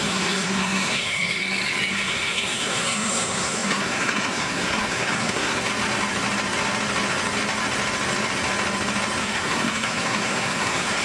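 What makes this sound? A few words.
band saw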